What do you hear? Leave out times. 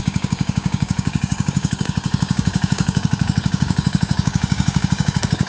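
Single-cylinder diesel engine of a 10.5 HP Sanedo mini tractor running steadily with a rapid, even beat while pulling a tined cultivator through the soil between crop rows.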